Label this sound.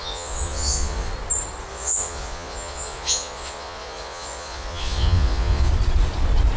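birds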